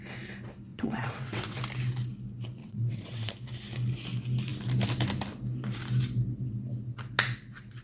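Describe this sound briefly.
Small plastic zip bags of diamond-painting drills crinkling and rustling as they are handled and sorted.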